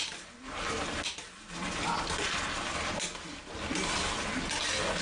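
Metal spoon stirring a thick, simmering cranberry chutney in a stainless steel saucepan, clinking sharply against the pan a few times, the clearest about a second in.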